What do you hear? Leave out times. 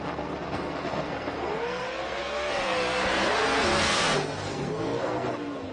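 Drag-race Camaro's V8 engine at full throttle on launch: a loud roar.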